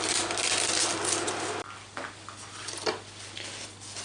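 Pizza dough sizzling as it browns in a frying pan, a steady hiss that cuts off abruptly about two seconds in, followed by a few faint light knocks of utensils or cookware.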